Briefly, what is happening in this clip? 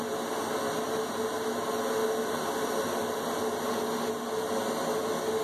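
Steady mechanical hum of running machinery, with a mid-pitched drone that holds constant throughout.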